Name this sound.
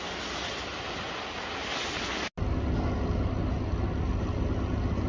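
water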